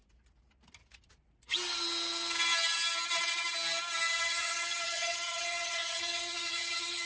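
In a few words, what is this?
cordless drill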